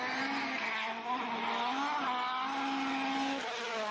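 Rally car engine at full throttle, its pitch climbing and dropping several times as the car shifts gears and lifts, with some tyre noise on the road surface.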